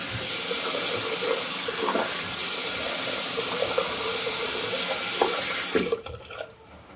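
Bathroom sink faucet running steadily into the basin, with a couple of light knocks, then shut off about five and a half seconds in.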